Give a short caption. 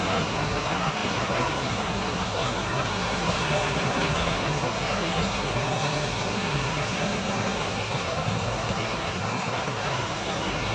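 Truck engine and road noise heard inside the cab while driving slowly in heavy traffic on a wet road, with vehicle horns honking.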